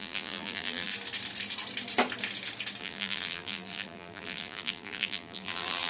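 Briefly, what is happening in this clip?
Mustard seeds and urad dal spluttering in hot oil in a small tempering pan: scattered crackles and pops that grow denser and faster as the oil heats, with an occasional knock of the pan.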